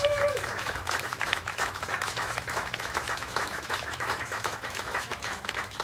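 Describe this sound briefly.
A small audience applauding.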